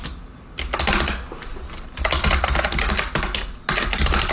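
Typing on a computer keyboard: runs of rapid key clicks with brief pauses between them, the longest run from about two seconds in to nearly four.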